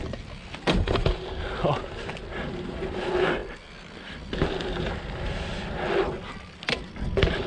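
Mountain bike rolling over a dirt trail, its knobby tyres humming in stretches, with several sharp clattering knocks of the bike over bumps, about a second in and twice near the end.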